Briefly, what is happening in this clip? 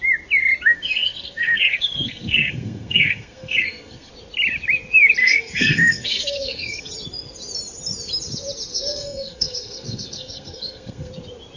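Birds chirping and calling in a busy chorus of short, quick notes that rise and fall.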